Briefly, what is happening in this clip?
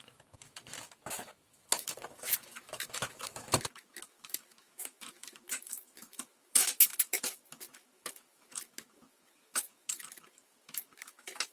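Small plastic Exin Castillos bricks and studded roof plates clicking and rattling as hands fit them onto a toy castle: irregular runs of sharp clicks, with a few denser clattering stretches.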